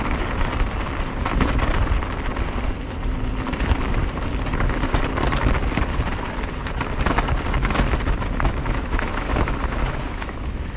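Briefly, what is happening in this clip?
Mountain bike being ridden along a dirt trail: steady tyre and riding noise with many small clicks and rattles, over a low rumble.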